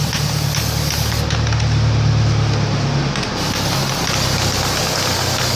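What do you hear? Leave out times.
Aerosol spray-paint can hissing steadily as paint is sprayed onto a PVC pipe.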